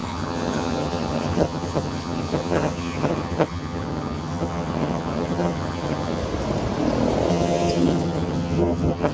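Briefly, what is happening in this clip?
Riding along a busy street: a steady rush of wind on the microphone mixed with engine and tyre noise from the ride and surrounding motorcycles and cars.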